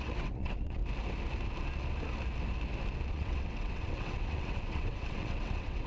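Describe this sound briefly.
Steady noise inside a car driving through heavy rain: rain drumming on the roof and windscreen over a low rumble of road and engine. The higher hiss drops out briefly a few times.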